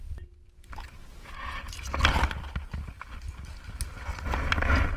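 Dry grass and fallen leaves rustling and crackling against a body-mounted action camera as a player shifts position lying in the undergrowth, with low rumbling handling noise on the microphone. There are two louder spells of rustling, about two seconds in and again around five seconds, after a brief dropout just after the start.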